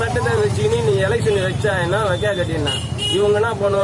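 A man talking continuously, with street traffic noise underneath.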